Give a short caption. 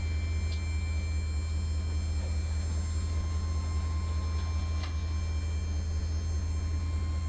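Dump bed's hydraulic hoist pump running with a steady whine over the truck's idling engine as it tips the loaded bed.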